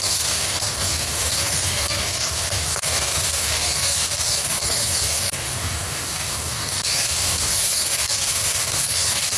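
Scrambled egg and soybean paste sizzling in a wok while a metal ladle stirs and scrapes it, with scattered clicks of the ladle against the pan. A steady low hum runs underneath.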